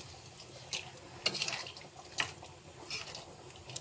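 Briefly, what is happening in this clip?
Watery potato and chickpea curry simmering in a steel pan on a gas burner, with scattered small pops of bubbles breaking over a low steady hum.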